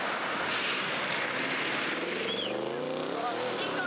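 A car driving on a wet road: a steady hiss of tyres and engine, with the engine note rising as the car speeds up through the middle of the clip.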